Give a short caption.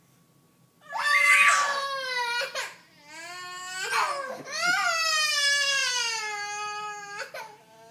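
A small child crying.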